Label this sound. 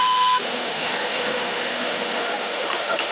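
router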